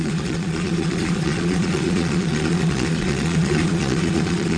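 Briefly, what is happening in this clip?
Ford Mustang GT V8 running steadily through its dual exhaust.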